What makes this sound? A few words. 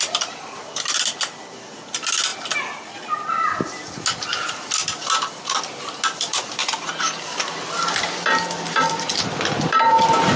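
brake caliper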